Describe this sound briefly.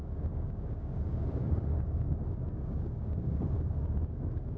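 Wind buffeting the microphone on the deck of the Mersey ferry Snowdrop under way, over a steady low rumble from the ferry and the wash of its wake.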